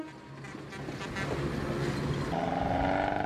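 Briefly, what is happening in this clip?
A 1920 Brill electric interurban car rolling past, its steel wheels clattering over the rail joints.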